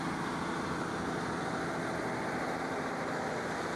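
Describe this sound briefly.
Two coupled Class 150 Sprinter diesel multiple units pulling away under power: their underfloor Cummins diesel engines rev up.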